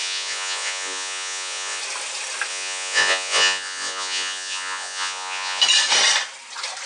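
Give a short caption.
Kitchen tap water running into a stainless steel sink while dishes and cutlery are washed by hand, clattering against each other.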